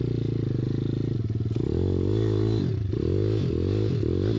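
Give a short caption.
SSR 170TX pit bike's small single-cylinder four-stroke engine running while being ridden.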